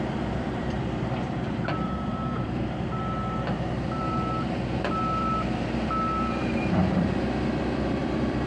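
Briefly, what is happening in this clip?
Caterpillar 416D backhoe loader's diesel engine running steadily as the machine drives and manoeuvres.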